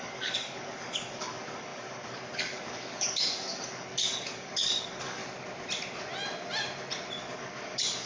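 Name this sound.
monkey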